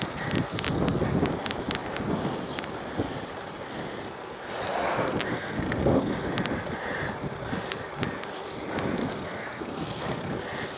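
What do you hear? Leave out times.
Mountain bike rolling on asphalt, with steady wind and tyre noise and scattered clicks and rattles from the bike.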